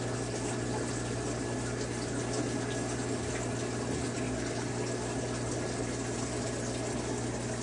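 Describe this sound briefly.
Aquarium pump running: a steady hum over constant water churning and bubbling in the tank.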